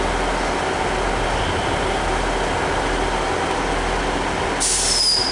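A Northern diesel multiple unit standing at the platform, its engines idling in a steady rumble. About four and a half seconds in comes one short, loud hiss of released air, typical of the train's air brakes, with a thin high whistle that fades over about a second.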